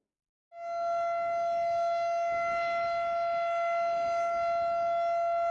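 Civil defense siren sounding one steady, unwavering tone that comes on about half a second in and holds without rising or falling. It is a test run of the memorial siren sounded for the 10 November Atatürk commemoration.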